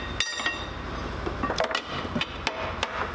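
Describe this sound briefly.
Hammer blows ringing on the steel links and end connectors of a Sherman tank track.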